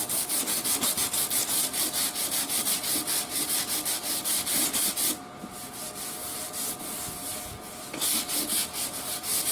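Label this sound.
sandpaper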